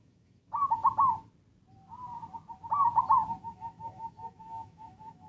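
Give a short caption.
Black zebra dove (perkutut) cooing in a coughing, halting way: five short bursts of rapid stuttered coos.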